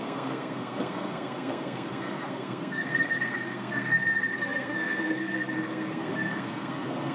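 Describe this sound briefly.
R142 subway train pulling into the station and braking to a stop.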